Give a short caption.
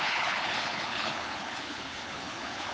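Boeing 737-800's CFM56 jet engines just after touchdown.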